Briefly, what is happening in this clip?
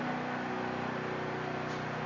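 Engine-driven generator running steadily: a continuous mechanical hum with several held low tones.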